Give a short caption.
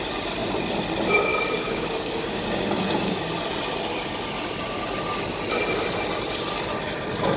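Uzay 420 metal-cutting band saw running, with its blade cutting into a metal pipe under flowing coolant: a steady machine noise with a faint whine.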